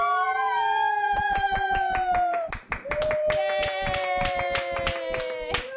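Family clapping and cheering with long, held "yaaay" calls as cake candles are blown out; the clapping starts about a second in and stops just before the end.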